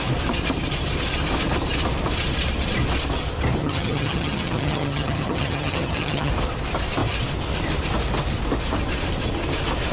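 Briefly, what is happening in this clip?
Talyllyn Railway narrow-gauge train running along the line: a steady rumble and rattle, with wheels clicking over the rail joints.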